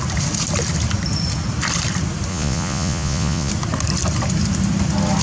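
Water sloshing and splashing as macaques wade and swim through a muddy pool, with a few short sharp splashes over a steady low rumble and hiss.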